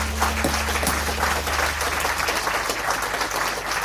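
Applause with many hands clapping, over a low held note that fades away underneath.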